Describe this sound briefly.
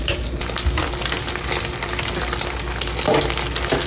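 Food sizzling steadily in a frying pan on an induction hob.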